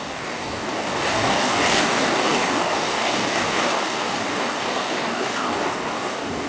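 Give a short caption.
Steady rushing of wind and waves at the waterfront, with wind on the microphone.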